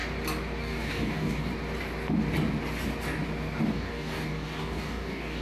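Four-prong range receptacle on its metal cover plate knocking and scraping against a metal outlet box as it is handled into the wall opening, a handful of short clatters, loudest about two seconds in. A steady low hum runs underneath.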